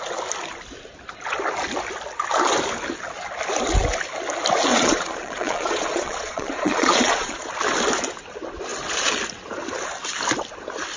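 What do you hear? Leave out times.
Feet wading through a stream: water sloshing and splashing in irregular surges with the steps, over the steady rush of flowing water.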